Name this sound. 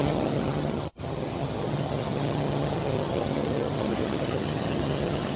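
river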